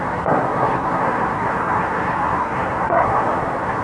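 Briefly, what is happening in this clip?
New Year's fireworks going off.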